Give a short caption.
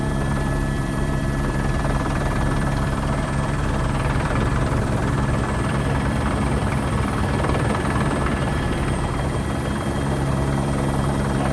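Police helicopter's rotor and turbine engine running steadily, heard from inside the cabin as a constant loud drone with a steady whine.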